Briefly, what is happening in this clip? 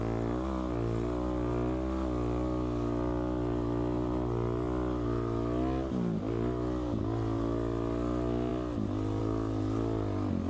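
A sport quad's engine running hard under changing throttle, its pitch repeatedly climbing and falling, with several sharp drops and quick recoveries as the throttle is let off and opened again.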